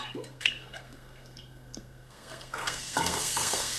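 Chopped onions tipped into hot olive oil in a stainless steel pot, starting to sizzle steadily about two and a half seconds in after a few faint clicks.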